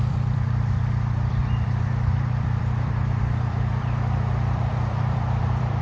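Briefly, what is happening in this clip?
Steady low mechanical hum of a machine running continuously, with no change in pitch or level.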